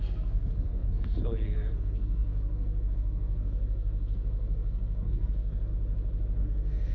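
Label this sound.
engine drone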